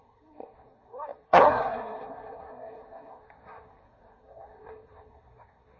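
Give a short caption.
A softball hitting the chain-link backstop fence.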